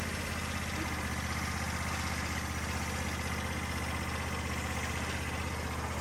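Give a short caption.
Tractor engine running at a steady speed, a constant low-pitched hum.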